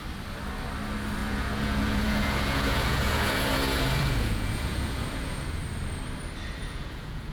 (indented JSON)
{
  "title": "Zhongzheng Rd., Shilin Dist., Taipei City - Traffic sound and pedestrian",
  "date": "2016-12-28 16:25:00",
  "description": "Traffic sound, pedestrian",
  "latitude": "25.09",
  "longitude": "121.52",
  "altitude": "12",
  "timezone": "GMT+1"
}